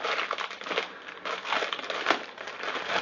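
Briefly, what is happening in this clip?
Clear plastic wrapping crinkling in irregular bursts as it is pulled off a new motorcycle air filter by hand.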